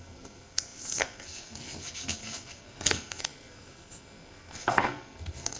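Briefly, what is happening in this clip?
Fingers picking at the plastic wrapping of a packet of art cards: scattered sharp clicks, taps and crinkles in small clusters, over a steady hiss.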